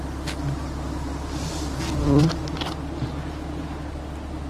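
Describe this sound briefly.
A swarm of wild honeybees buzzing steadily around an open comb being harvested.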